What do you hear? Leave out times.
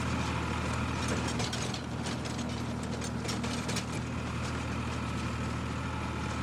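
Farmtrac 60 tractor's diesel engine running steadily under way.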